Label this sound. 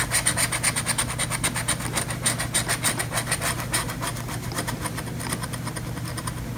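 scratch-off ticket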